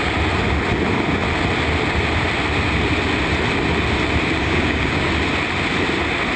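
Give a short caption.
Steady engine and cabin noise inside a small jump plane.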